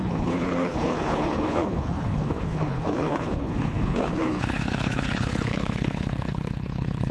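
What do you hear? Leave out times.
Dirt bike engines: a motocross bike ridden hard, its engine note climbing and dropping through the gears.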